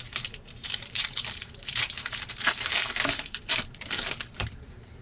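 Foil hockey card pack wrapper crinkling and tearing open, with cards being handled and set on a stack. Dense crackles come in the middle and thin out near the end.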